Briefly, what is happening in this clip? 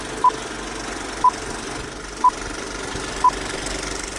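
Film-leader countdown effect.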